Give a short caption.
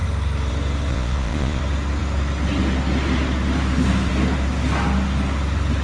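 Engine idling sound of a model Scania 8x8 tipper truck, a steady low diesel-like hum.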